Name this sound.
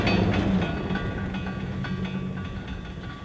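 pickup truck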